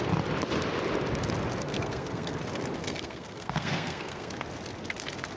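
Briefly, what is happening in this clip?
Aerial firework shells bursting in a display, with dense crackling from crackle stars.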